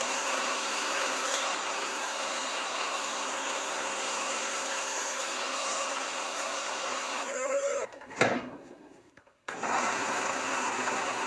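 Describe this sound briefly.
A table saw runs steadily with a high, held whine as it cuts a small hardwood piece in a jig.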